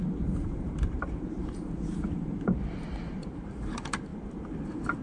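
Scattered light clicks and taps from handling the number plate bulb holder and its wiring, the sharpest about two and a half seconds in, over a steady low background rumble.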